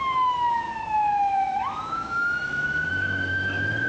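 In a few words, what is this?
police siren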